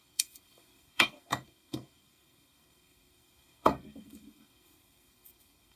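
A handful of light clicks and knocks from small hand tools being picked up, set down and worked against the CB radio's circuit board and metal chassis. About three and a half seconds in there is one louder knock with a brief rattle.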